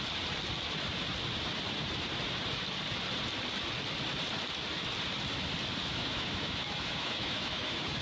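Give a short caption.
Heavy thunderstorm rain pouring steadily, with low rumbles of thunder now and then.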